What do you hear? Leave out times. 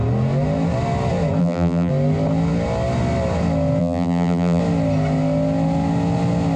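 2020 Ford F-150's 5.0L Coyote V8 at full throttle, heard from inside the cab.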